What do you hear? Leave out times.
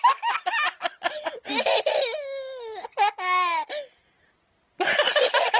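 Young boy laughing in long, rapid fits.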